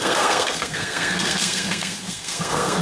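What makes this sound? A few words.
black bear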